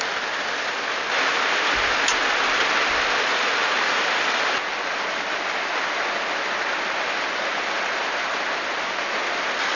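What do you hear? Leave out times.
Rain falling steadily on a small van, heard from inside the cabin as an even hiss, with scattered sharp clicks and knocks in the first two-thirds.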